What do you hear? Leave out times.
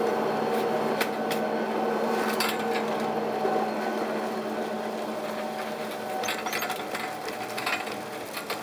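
Chairlift machinery running: a steady mechanical hum from the lift station fades as the chair rides away up the line. Later come scattered clicks and rattles from the moving lift.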